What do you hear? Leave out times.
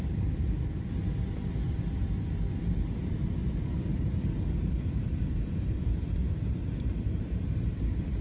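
Steady low rumble inside an Airbus A320-200 passenger cabin on approach, engine and airflow noise heard at a window seat over the wing, with faint steady whining tones above it.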